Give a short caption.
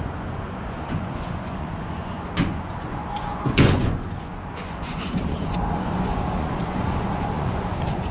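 Steady rumble of road traffic, with scattered footfalls and knocks on a steel deck.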